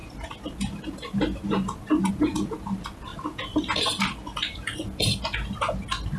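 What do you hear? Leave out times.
Close-up eating sounds from rice and noodles.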